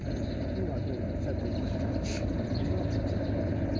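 A steady low engine drone from the field recording, with faint voices behind it.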